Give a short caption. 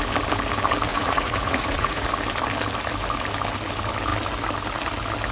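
Fish broth simmering in an open frying pan, bubbling and popping steadily, with a low steady hum underneath. The sea bream in it is almost cooked.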